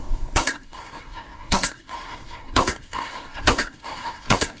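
Glock 43 9mm pistol firing five shots about a second apart, each followed by the brief ring of the steel silhouette target being hit.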